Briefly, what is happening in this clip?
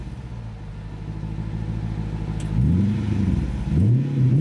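Chrysler 300C engine heard at the exhaust tips through aftermarket Magnaflow mufflers.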